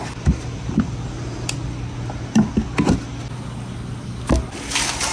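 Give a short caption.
Marbles on a wooden marble run: a string of sharp clacks as marbles hit the track and each other.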